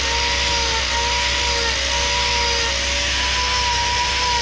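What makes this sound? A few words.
angle grinder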